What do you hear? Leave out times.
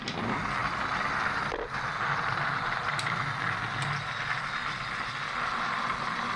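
Wooden toy engines and cars rolling along blue plastic Plarail track, a steady rumbling rattle of wooden wheels on plastic rail.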